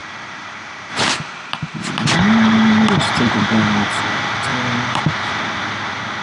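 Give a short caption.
Computer mouse clicks, single and in quick pairs, from selecting stroke weights in drop-down menus.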